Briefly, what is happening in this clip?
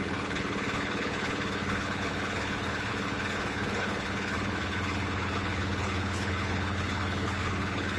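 Yanmar diesel engine running steadily while powering a mortar mixer, its pitch shifting slightly a few times.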